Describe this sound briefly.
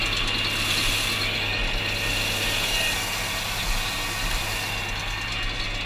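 Tractor running steadily while pulling a fertilizer spreader, heard from inside the cab: a constant low engine hum under a busy, continuous rattling and clicking of the cab and machinery.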